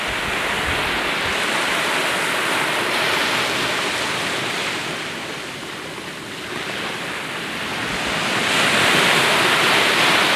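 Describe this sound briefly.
Small waves breaking and washing up a sandy beach.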